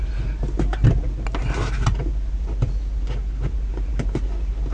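Scattered light plastic clicks and taps of hands working at a car's roof dome-light housing, with one sharper click about a second in, over a steady low hum.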